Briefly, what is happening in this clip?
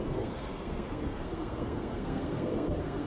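Steady rumble of city street traffic, with vehicles running by and no single loud event standing out.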